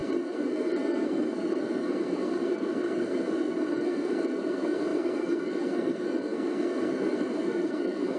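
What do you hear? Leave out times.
A steady, loud, unchanging roar of running equipment, deep and even, with no breaks or changes in pitch.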